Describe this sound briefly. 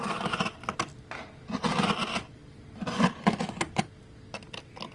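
Metal spoon scraping and chipping thick frost off the inside walls of a freezer, in a run of short, irregular strokes.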